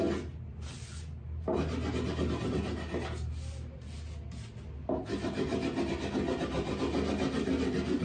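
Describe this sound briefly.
A small hand burnisher rubbed rapidly back and forth over brown kite paper laid on a wooden frame.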